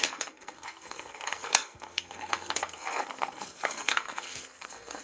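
Plastic and paper packaging crinkling and rustling as it is handled and torn open, with sharp crackles and snaps.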